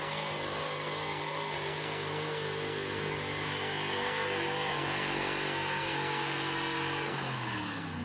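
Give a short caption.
Gas engine of a 1970s Ford crew-cab pickup at full throttle pulling a weight-transfer sled.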